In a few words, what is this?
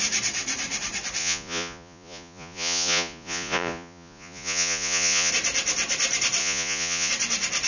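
sanding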